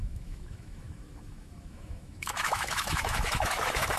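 Water splashing and sloshing as a plastic toy is swished back and forth by hand in shallow water, washing the mud off it; it starts suddenly a little past halfway and keeps on.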